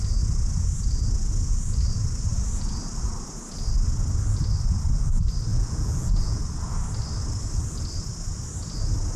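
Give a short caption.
Cicadas singing in a steady high-pitched chorus with a faint regular pulse, over a low background rumble.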